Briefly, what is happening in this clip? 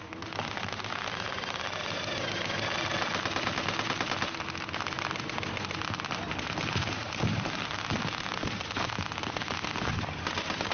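Battle gunfire from blank-firing WWII weapons: rapid machine-gun bursts and rifle shots, nearly continuous and overlapping throughout.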